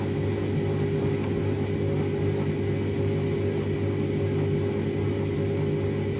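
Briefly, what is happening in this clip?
Candy Grand'O Vita 7 kg washing machine running a 90 °C wash in its heating stage: a steady motor hum as the drum turns, with water swishing inside.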